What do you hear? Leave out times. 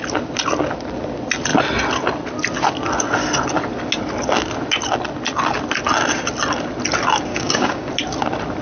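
A person chewing boiled frogs close to the microphone: wet chewing with many short, sharp crunches.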